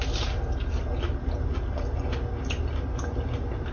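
A man chewing a bite of a breaded, cream-cheese-stuffed jalapeño popper dipped in blue cheese dressing: faint, irregular small mouth clicks.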